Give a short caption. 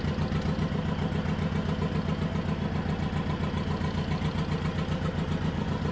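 Fishing boat's engine idling steadily with a fast, even chugging.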